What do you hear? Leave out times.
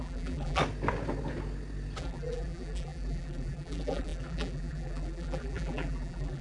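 Fresh green beans being snapped and trimmed by hand with a small knife over a plastic bag: scattered soft snaps, clicks and rustles.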